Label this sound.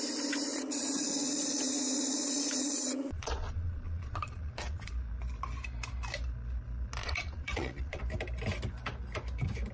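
electric toothbrush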